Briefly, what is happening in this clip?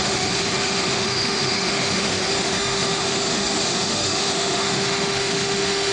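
Woodworking ATC CNC router running with its dust extraction: a steady, even machine noise with a held hum-like tone, unchanging throughout.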